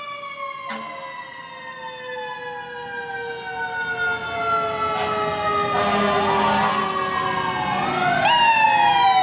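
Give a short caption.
Several fire apparatus sirens sounding at once, their rising and falling wails overlapping.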